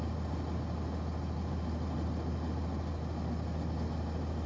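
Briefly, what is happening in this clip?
The Cummins ISC diesel engine of a 1999 NovaBus RTS city bus, heard from on board, running steadily with a low hum.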